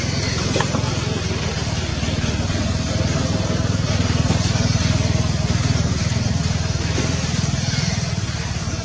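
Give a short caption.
Engine of a passing motor vehicle.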